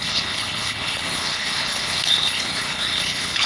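A single sharp click about halfway through, then a spell of crackling rustles near the end, with faint short chirps behind.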